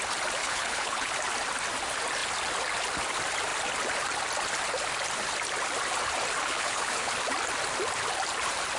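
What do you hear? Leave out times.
Gentle stream running steadily: an even rush of flowing water with faint scattered splashes and trickles.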